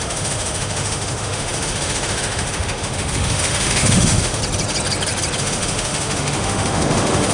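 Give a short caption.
NightFury 23iV flapping-wing ornithopter in flight: its brushless motor and gear drive whir with a steady mechanical buzz as the wings beat.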